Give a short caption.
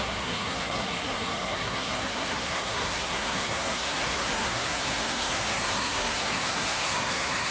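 Waterfall.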